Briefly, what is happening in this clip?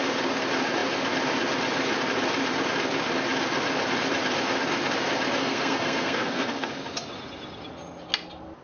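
Milling machine spindle running steadily while a number 16 twist drill cuts through a metal banjo bolt.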